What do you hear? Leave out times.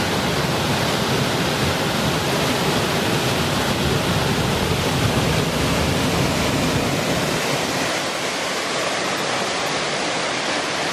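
A waterfall plunging into a rock pool: a steady, unbroken rush of falling water.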